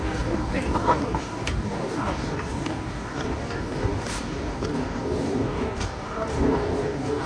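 Indistinct voices of people talking close by, with footsteps on a paved path and a steady low background noise.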